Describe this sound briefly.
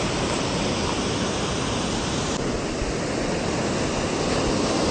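Surf breaking and washing up a sandy beach: a steady noise of waves, with wind mixed in.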